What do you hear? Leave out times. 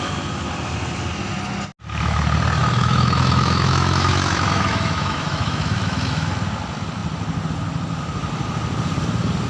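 Heavy diesel engines of road traffic and a train by a railway level crossing.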